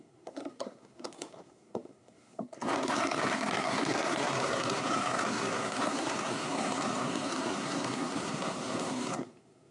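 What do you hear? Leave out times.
Food processor motor chopping soaked almonds and green olives.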